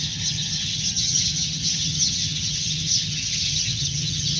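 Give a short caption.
Dawn chorus: many birds chirping and twittering together from the trees, a dense, unbroken stream of short, high calls. A steady low rumble of background noise runs underneath.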